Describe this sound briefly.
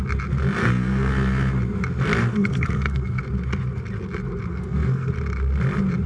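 A race UTV's engine heard from inside the cab, revving up and down again and again as the driver gets on and off the throttle. Frequent short knocks and rattles from the chassis over rough ground come through it.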